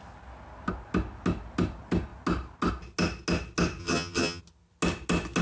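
A hammer tapping a steel punch to drive the shift-fork shaft into the Toyota 8-inch e-locker's differential housing. It lands a steady run of sharp metallic strikes, about three a second, then a short pause and four quicker taps near the end.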